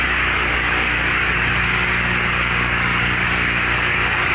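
Steady radio static hiss over a low mains hum from an open audio feed between radio calls.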